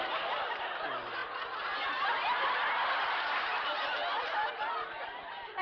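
A studio audience laughing at length, a steady crowd laugh that eases a little near the end, heard on an old, narrow-sounding broadcast recording transferred from cassette.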